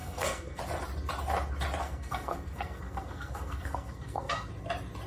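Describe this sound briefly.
Pit bull-type dog chewing and tearing at a whole raw chicken: wet smacking and licking with irregular crunches and clicks, and a few louder cracks.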